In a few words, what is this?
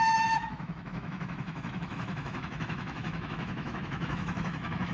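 steam train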